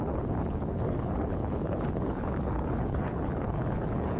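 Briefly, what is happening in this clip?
Kawasaki Vulcan 900 V-twin motorcycle engine running steadily while riding, mixed with wind rushing over the microphone.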